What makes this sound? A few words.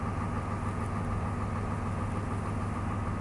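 boat engine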